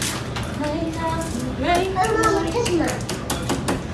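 Foil drink pouches and their plastic straws crinkling and clicking as they are handled and opened, under faint children's voices.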